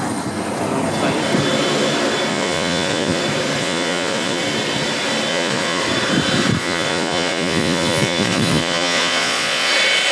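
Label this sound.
jet engine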